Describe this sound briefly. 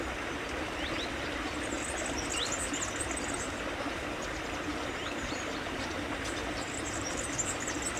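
Small mountain stream flowing steadily.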